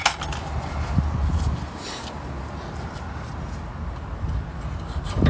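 Light metallic clicks and knocks as brake pads and the caliper bracket are handled, sharpest at the start and in a short cluster near the end, over a steady low rumble.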